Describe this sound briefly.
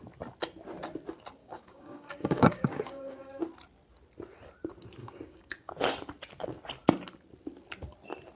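Close-miked eating sounds: fingers mixing rice with pork curry and gravy on a plate, and chewing with wet mouth clicks and smacks. A few sharp clicks stand out now and then.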